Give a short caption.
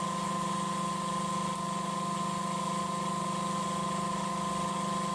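Charcoal extruder and cutting machine running with a steady motor hum and whine.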